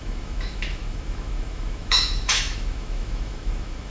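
Fork lowers being slid by hand onto the black upper tubes of a DT Swiss Single Shot 2 one-piece magnesium suspension fork: a couple of faint light clicks about half a second in, then two short brighter rubs around two seconds in, over a low steady hum.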